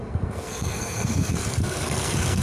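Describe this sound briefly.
Motorised sewing machine stitching through cotton fabric.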